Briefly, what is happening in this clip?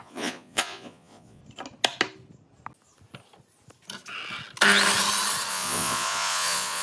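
Short wooden pallet-board pieces clacking and knocking against each other and the workbench top as they are handled and stacked, many quick hard clicks.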